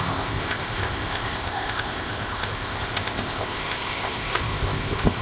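Interior cabin noise of a 1997 BMW 740iL on the move: its 4.4-litre M62 V8 running under a steady low rumble of tyre and road noise, with a few faint clicks near the end.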